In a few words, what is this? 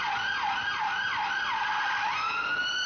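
siren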